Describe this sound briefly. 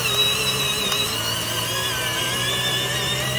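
Electric hydraulic pumps and motors of model RC excavators whining as they dig and load dirt. The whine holds at a few high pitches that shift and waver as the machines work, broken by a few sharp clicks.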